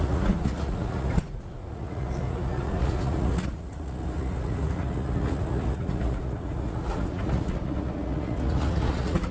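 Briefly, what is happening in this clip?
Scania N94UB Omnidekka double-decker bus under way, heard from inside the lower-deck saloon: the steady drone of its rear-mounted diesel engine with road rumble, and scattered clicks and rattles from the bodywork and fittings.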